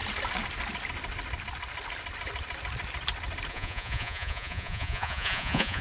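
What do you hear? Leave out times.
Small waves lapping and trickling among the rocks at the water's edge, with a steady low rumble and a few faint clicks.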